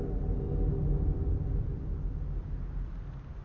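A low rumble that swells up and fades away again, with several steady held tones above it.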